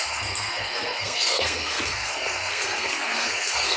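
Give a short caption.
Water rushing steadily through a fish pond's concrete sluice gate as the pond is drained for harvest.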